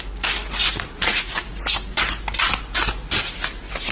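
A deck of tarot cards being shuffled by hand: a quick run of short card strokes, about four a second.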